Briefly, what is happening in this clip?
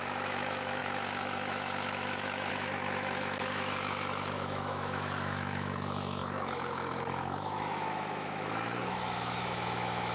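New Holland 5620 tractor's diesel engine, its fuel pump settings modified, working under load pulling a cultivator through ploughed soil.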